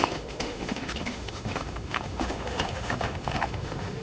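Boxer dog licking and nosing at a stainless steel food bowl in a metal stand: a quick, irregular run of wet licks and small knocks of the bowl.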